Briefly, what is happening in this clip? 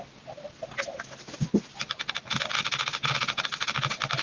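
Thin wooden stick stirring epoxy resin in a plastic measuring jug, scraping and tapping the jug's side.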